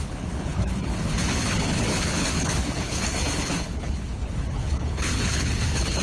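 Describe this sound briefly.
Freight train rolling past.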